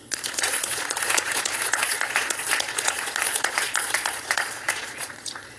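A small audience applauding after a prize is announced, with individual hand claps heard separately; the clapping starts just after the announcement and thins out near the end.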